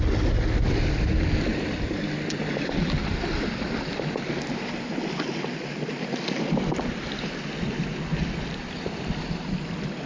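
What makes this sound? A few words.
wind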